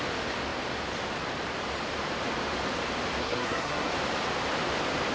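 Steady rushing noise with no distinct tones or hits, slowly growing louder.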